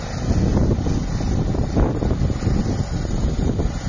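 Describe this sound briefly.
Small portable petrol generator running steadily to power the welding, with wind rumbling on the microphone.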